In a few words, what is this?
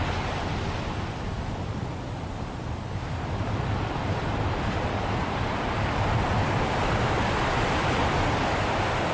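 ocean waves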